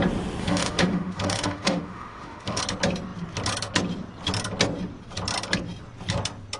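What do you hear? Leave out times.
Socket ratchet wrench clicking in quick runs as it is worked back and forth on a leaf-spring shackle bolt.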